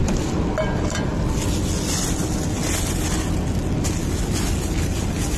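Two cats chewing and licking wet canned food and dry kibble from a bowl, with soft wet smacking and small crunches. A sharp click comes about half a second in.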